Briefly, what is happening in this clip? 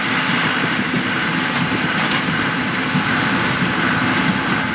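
John Deere 5055D tractor's diesel engine running steadily as it pulls a John Deere 348 small square baler, the baler's pickup and plunger working through windrowed timothy hay.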